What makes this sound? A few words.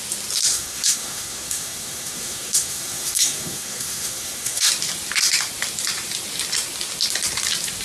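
modelling clay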